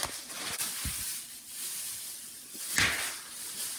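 Handling of a putty tub and orange slime on a glass tabletop: two faint knocks, then about three seconds in one sharp, loud smack.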